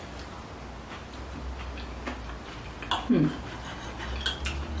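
Mostly quiet, with faint clicks of a knife and fork against a ceramic plate and a brief hum of the voice, falling in pitch, about three seconds in.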